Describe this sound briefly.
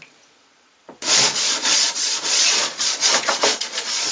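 A brush scrubbing a soaked, rusty steel machete blade with rapid back-and-forth strokes, clearing off the dark rust residue.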